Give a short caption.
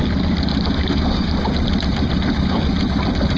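Boat motor running steadily at slow trolling speed, an even drone with a few faint ticks scattered through it.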